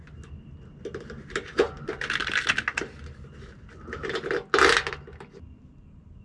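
A plastic cable tie being fed and ratcheted tight around corrugated split-loom tubing: bursts of quick plastic clicking and rattling, with the loudest burst about four and a half seconds in.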